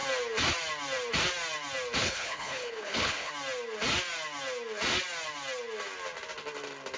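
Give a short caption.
Yamaha Banshee's twin-cylinder two-stroke engine blipped over and over, each blip jumping up in revs and falling back, in two runs of quick blips.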